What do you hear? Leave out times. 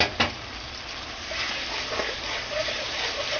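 Garlic, peppers and onion sizzling in a metal pan with barbecue sauce just poured over them.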